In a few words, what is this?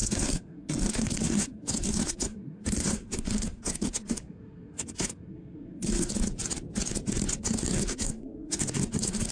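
keyboard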